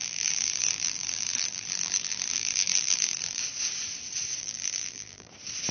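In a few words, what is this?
plastic bag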